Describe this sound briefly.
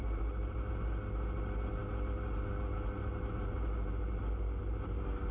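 A vehicle's engine running as it drives along a road, under a heavy low rumble of wind and road noise.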